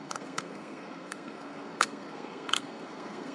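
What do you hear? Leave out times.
A young macaque biting and chewing a piece of sweet potato: about seven short sharp clicks at irregular intervals over a faint steady hum.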